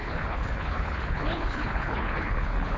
四平路, Shanghai - walking in the Street
walking in the Street, traffic sound, Binaural recording, Zoom H6+ Soundman OKM II